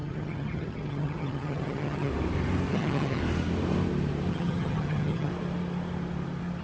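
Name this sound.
engine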